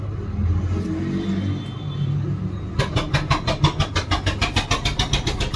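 An engine running with a steady low rumble; about halfway through, a quick, even chugging of roughly eight beats a second comes in for about three seconds.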